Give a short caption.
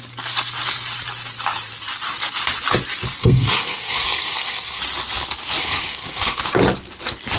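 Light metallic clicks and rustling as a key is worked in a small round brass lock and the lock is handled in the fingers.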